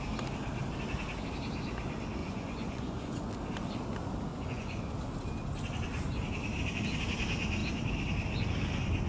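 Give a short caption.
Outdoor ambience: faint bird calls over a steady rushing noise.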